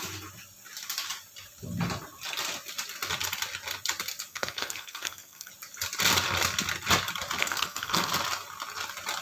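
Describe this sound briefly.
Cooking handling sounds: irregular clicks, scraping and rustling as palm sugar and kaffir lime leaves go into a pan of chicken in sweet soy sauce.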